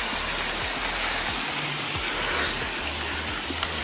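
Creek water running steadily over rocks and small falls.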